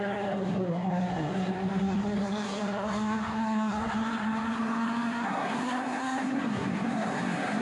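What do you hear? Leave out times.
A pack of four-cylinder dirt-track race cars running laps, several engines at once, their pitch rising and falling together as they lift through the turns and accelerate down the straights.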